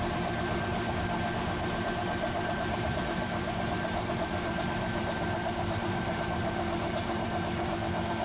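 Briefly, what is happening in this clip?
Detroit Diesel 6V92TA two-stroke V6 diesel of a 1985 GMC RTS transit bus running steadily.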